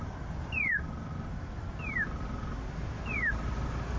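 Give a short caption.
Polara EN4 accessible pedestrian signal sounding its walk tone.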